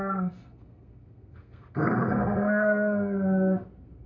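German Shepherd play-growling in long, even-pitched moaning whines while it bites at its own hind foot. There are two of them: one that stops about half a second in, and a second from about two seconds to nearly four.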